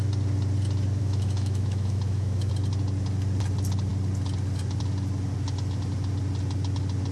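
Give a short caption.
Vehicle engine running at low speed, heard from inside the cab as a steady low hum.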